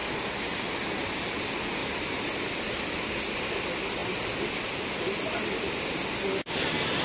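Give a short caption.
Steady rush of the Silvermine Waterfall's stream cascading over boulders.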